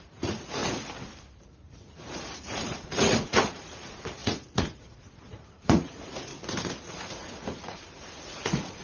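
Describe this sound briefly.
Bubble wrap and plastic packing crinkling and rustling as it is pulled out of a cardboard box, in irregular bursts with sharp crackles and short pauses.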